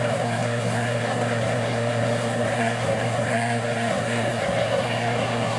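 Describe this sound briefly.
Gleaner R60 combine's diesel engine running steadily at one constant speed, a deep even drone with no change in pitch or level.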